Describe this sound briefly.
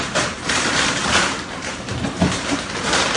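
Rustling and irregular knocks of things being handled as a cereal box and a milk jug are fetched from the kitchen cupboard and fridge.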